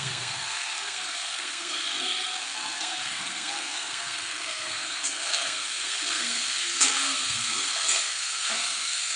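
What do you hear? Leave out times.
Food frying with a steady sizzle in a steel kadai, while a metal spatula stirs it, scraping and clicking against the pan.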